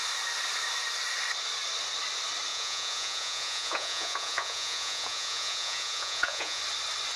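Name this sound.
band saw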